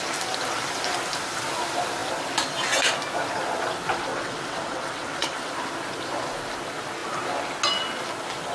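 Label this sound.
deep frying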